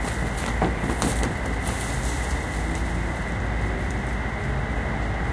Close-by recording of bats settling into trees late at night, with the sounds of cars and cicadas in the background.
Recorded using a BP4025 microphone and ZOOM F6 floating-point recorder.